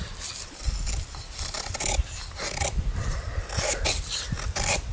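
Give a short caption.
Knife blade shaving thin curls off a dry wooden stick to make feather sticks: a run of short, irregular scraping strokes.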